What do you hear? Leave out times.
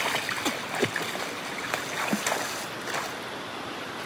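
River water sloshing and lapping around people wading waist-deep, with scattered small splashes and gurgles.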